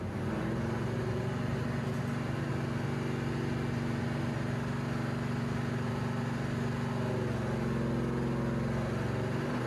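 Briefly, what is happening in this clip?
Chevrolet LT1 383 stroker small-block V8 running on an engine dyno, held at a steady speed.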